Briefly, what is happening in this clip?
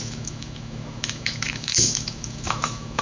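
AAA batteries being handled and clicked into a flashlight's battery carrier: scattered light clicks and taps.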